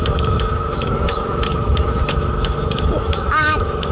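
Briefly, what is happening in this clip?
Steady hum of a distant ride-on rice transplanter's engine working across a flooded paddy, over a low rumble.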